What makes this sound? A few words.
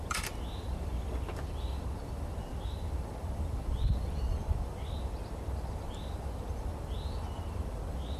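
air rifle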